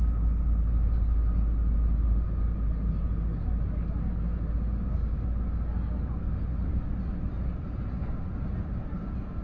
內湖區紫陽里, Taipei City - Neihu Line (Taipei Metro)
from Gangqian Station to Wende Station, then Go outside to the station, Traffic Sound
Please turn up the volume a little. Binaural recordings, Sony PCM D100+ Soundman OKM II
Neihu District, Taipei City, Taiwan, 12 April 2014, 19:34